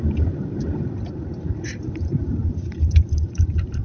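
Steady low rumble of a car driving, heard from inside the cabin, with scattered light clicks and rattles.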